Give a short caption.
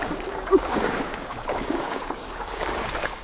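River water splashing and sloshing as people wade through shallow water hauling a net, in irregular surges.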